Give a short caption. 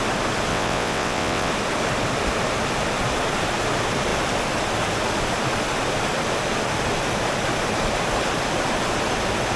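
Spring-fed mountain stream rushing and splashing over small cascades: a steady, unbroken rush of water.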